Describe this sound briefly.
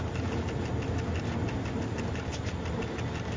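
Cab noise of an FS E.636 electric locomotive running along the line: a steady mix of traction-motor drive and wheels on the rails, with a constant hum and fine rattling.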